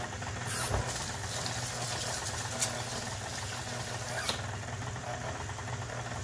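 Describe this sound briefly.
Electric stand mixer running steadily with its flat paddle beating butter, sugar and eggs in a steel bowl, the motor giving a constant hum. A few brief knocks come through.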